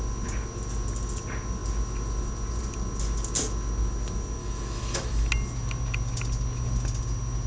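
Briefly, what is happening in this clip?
Scattered light clicks and rattles of pet rats scrambling about a wire cage, over a steady low hum.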